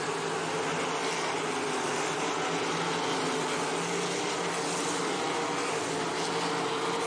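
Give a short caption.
Several 305 sprint cars' V8 engines running hard around a dirt oval, blended into one continuous engine sound whose pitch wavers slightly as the cars circle the track.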